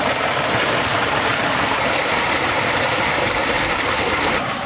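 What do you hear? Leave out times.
Water gushing from a pipe and splashing steadily into a wok of water as raw quail are rinsed by hand.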